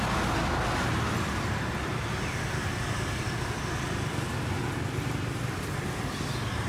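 Minced beef boiling in its frothy juices in a pan over a burner, a steady hiss and roar.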